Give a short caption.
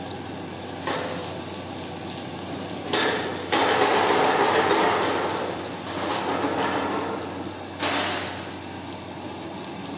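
Prawn masala frying in a pan over a commercial gas burner.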